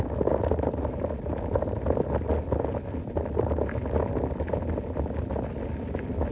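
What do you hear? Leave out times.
Mountain bike rattling over a rough dirt trail at speed: continuous tyre and frame noise with many small irregular knocks and clatters.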